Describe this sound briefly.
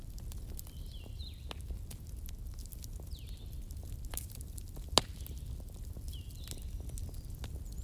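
Wood fire in a fireplace crackling, with scattered sharp pops over a low steady rumble.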